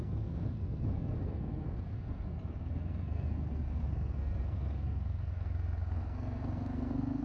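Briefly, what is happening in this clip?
A motorcycle riding along a road, with steady wind rush on the microphone over the engine.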